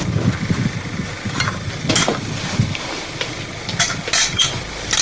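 A miner's gas-testing gear being handled: scattered sharp metallic clicks and knocks, the loudest about four seconds in, over a low rumble of handling and movement.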